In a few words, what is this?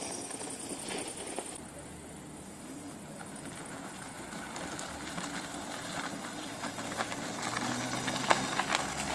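electric scooter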